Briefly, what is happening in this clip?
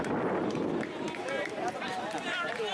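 Several distant voices shouting and calling out across an open rugby pitch.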